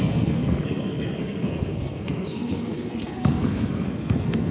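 Basketball game in play: many short sneaker squeaks on the court floor and knocks from a ball bouncing and players' footfalls, with voices in the background.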